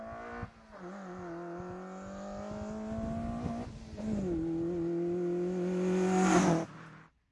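Car engine running hard at high revs with a steady note that dips briefly twice. It grows louder as the car comes close past, then cuts off suddenly.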